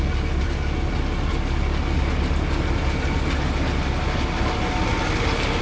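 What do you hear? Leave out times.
Diesel locomotive hauling a train of bulk tank wagons slowly past, its engine giving a steady low hum.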